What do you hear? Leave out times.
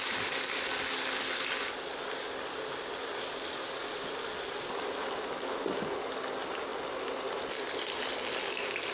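Squares of tofu pan-frying in hot oil in a nonstick wok.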